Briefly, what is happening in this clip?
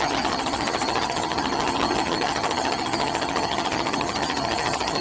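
The post-driving hammer of a crash-barrier installation machine pounds a steel guardrail post into hard, stony ground in a rapid, steady, unbroken hammering.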